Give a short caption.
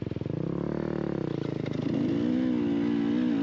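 Dirt bike engines idling and revving, the pitch rising and falling over and over with throttle blips.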